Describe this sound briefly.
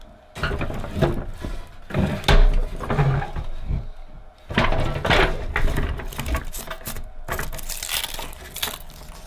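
Pressed-steel Tonka dump truck being handled and turned over on a cloth-covered table: irregular clunks, knocks and rattles of its metal body and tipper, with cloth rustling between them.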